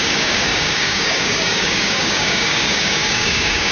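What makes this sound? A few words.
steam locomotive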